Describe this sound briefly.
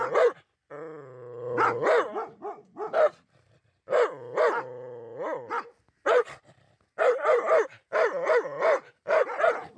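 Dog barking angrily in rapid volleys, mixed with growling, with a few short breaks between volleys.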